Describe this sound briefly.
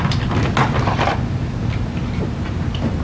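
Plastic lottery balls clicking and rattling against each other and their trays as they are loaded into a lottery machine, in irregular small clatters.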